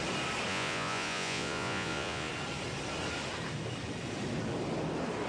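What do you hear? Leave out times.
F-35B Lightning II's F135 jet engine roaring with a steady high whine as it comes down in a vertical landing.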